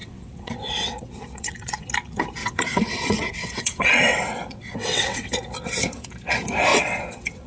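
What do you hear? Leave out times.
Close-up chewing of instant cup ramen noodles: wet mouth sounds and lip smacks, irregular.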